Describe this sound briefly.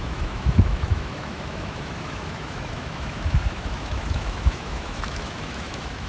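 Shallow rocky creek running over stones, a steady rush of water. A few dull low thumps break in.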